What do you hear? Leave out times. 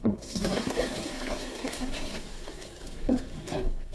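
Parboiled rice and noodles being drained into the sink, with a few knocks of the pot.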